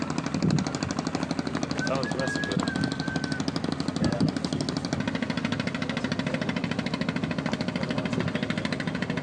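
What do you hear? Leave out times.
A boat's diesel engine running steadily, with a fast, even pulse.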